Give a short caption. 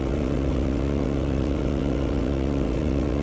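Calf milk-feeding cart's motor running steadily as the cart moves along the trough, a constant hum with a faint regular pulse.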